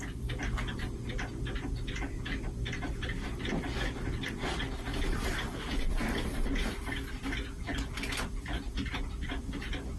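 A clock ticking faintly over quiet room tone.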